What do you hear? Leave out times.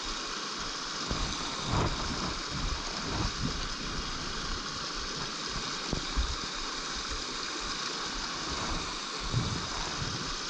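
Small woodland brook running, a steady rushing and gurgling of water, with occasional faint knocks.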